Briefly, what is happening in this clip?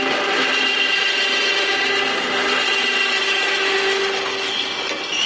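Electric winch motor running steadily under the load of a 175-pound log, a whine with a rasping gear noise.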